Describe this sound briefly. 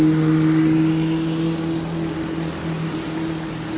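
Ford Mustang GT's V8 revved in three loud bursts as it pulls away.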